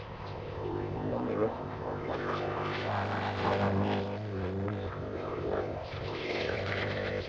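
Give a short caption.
Christen Eagle aerobatic biplane's piston engine and propeller running during aerobatic manoeuvres.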